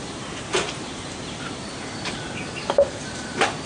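A few short sharp taps and clicks as spices are added onto chopped vegetables on a wooden chopping board; the loudest comes about three seconds in. Faint bird chirps sound in the background.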